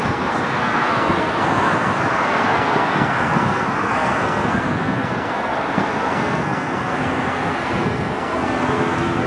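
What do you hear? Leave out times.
Aircraft noise, a steady rushing sound, with wind buffeting the microphone.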